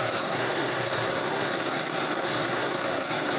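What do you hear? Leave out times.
Sewing machine running steadily as it stitches a freehand (free-motion) embroidery design into hoop-stretched fabric.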